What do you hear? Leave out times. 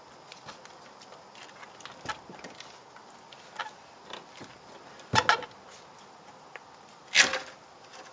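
A weathered wooden board knocking and scraping against a concrete block foundation as it is worked out of a gap.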